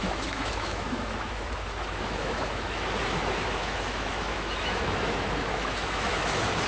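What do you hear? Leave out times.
Sea waves breaking and washing on a shore.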